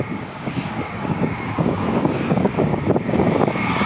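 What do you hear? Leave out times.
Airbus A320-232's IAE V2500 jet engines running at taxi idle: a steady whine over an uneven low rumble.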